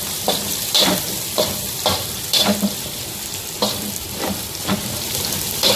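Boiled beef chunks and chopped onion sizzling in ghee in a large karahi, stirred with a metal spatula that scrapes and knocks against the pan at irregular moments, about one to two times a second.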